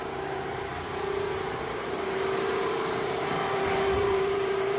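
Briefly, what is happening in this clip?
Hydraulic shear's electric motor and gear pump running with a steady hum, with a few brief knocks.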